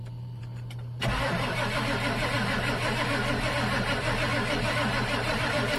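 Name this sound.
engine starter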